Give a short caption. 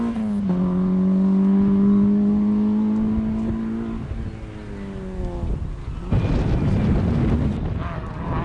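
Rally car engine pulling hard through the gears.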